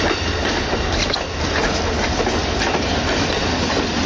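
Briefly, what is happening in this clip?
Amtrak stainless-steel passenger cars rolling past close by: a steady, loud rumble with wheels clicking on the rails.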